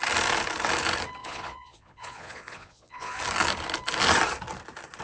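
Small RC crawler's 51-turn brushed electric motor and geared drivetrain whirring in two short bursts of throttle, one near the start and one about two and a half seconds in, as the truck strains on a steep rock face at low speed; it won't slow crawl the obstacle.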